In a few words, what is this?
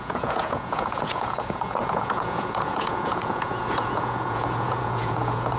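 camcorder handling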